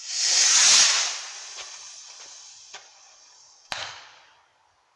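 Firework rocket's fuse fizzing, then the rocket launching with a loud rising whoosh that peaks about a second in and fades as it climbs, with a few faint crackles. A single sharp bang comes about four seconds in.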